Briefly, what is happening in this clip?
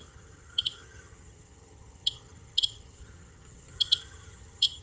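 Handheld Geiger counter dosimeter clicking through its speaker at random intervals, about ten short high-pitched clicks, some in close pairs: the count rate of natural background radiation.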